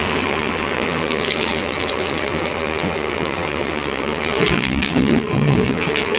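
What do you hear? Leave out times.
SANY crawler excavator's diesel engine and hydraulics running steadily up close, with a steady tone over the engine noise as the machine digs.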